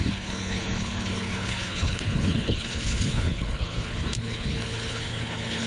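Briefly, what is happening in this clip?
Steady drone of working machinery, the noise of people working the grounds, with wind gusting on the microphone now and then.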